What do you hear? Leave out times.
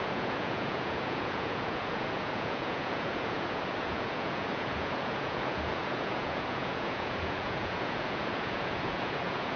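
Ocean surf heard from a clifftop overlook: a steady, even wash with no separate wave crashes standing out.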